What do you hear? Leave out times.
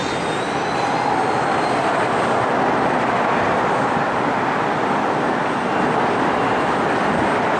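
Disneyland Railroad train rolling along its track.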